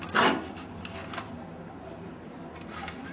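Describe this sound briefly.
Hands handling a plastic router casing on a tabletop.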